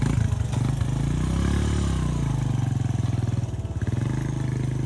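Motorcycle engine running close by: it clatters and rises briefly in pitch about one and a half seconds in, then settles to a steady idle.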